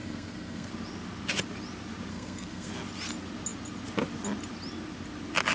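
Kitchen knife cutting through a raw green plantain onto a wooden cutting board. There is a single knock about a second in, then a quick cluster of sharp knocks near the end, the last the loudest, over a steady low hum.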